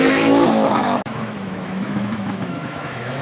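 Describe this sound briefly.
Rally-prepared Ford Escort Mk2 on a special stage, its engine revving high and falling away again and again as the driver shifts gears and lifts.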